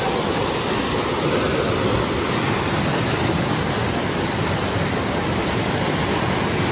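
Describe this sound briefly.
A rocky mountain stream rushing steadily through rapids.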